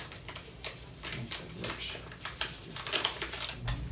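Silver coins clinking as they are handled and set down on a desk: an irregular run of small, sharp metallic clicks.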